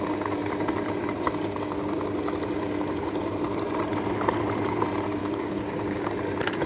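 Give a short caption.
Kenwood stand mixer's motor switched on and running steadily with a wire balloon whisk beating butter and sugar in its steel bowl, the creaming stage of a cake batter.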